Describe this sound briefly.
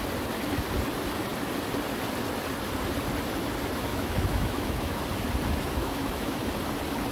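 Mountain stream and small waterfall spilling over granite rocks: a steady, loud rush of water.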